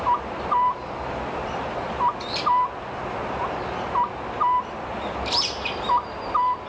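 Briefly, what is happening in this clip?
Oriental scops owl calling: short, low whistled notes in phrases of two or three, repeated steadily over and over. Higher chirps of other small birds come in now and then.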